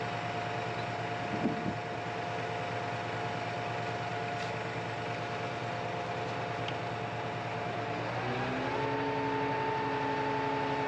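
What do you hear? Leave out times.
Vehicle engine running steadily with a constant hum.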